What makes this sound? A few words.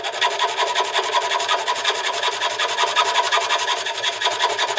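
metal file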